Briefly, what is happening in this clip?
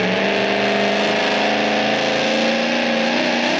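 Two-wheel-drive pulling truck's supercharged engine run flat out during a sled pull, its pitch wavering.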